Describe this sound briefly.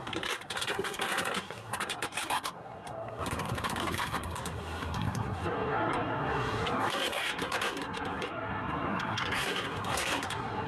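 Metal clinking and clicking as a paint can's lid, bolt and chain are handled and fastened.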